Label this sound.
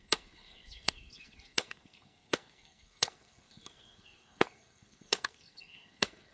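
axe chopping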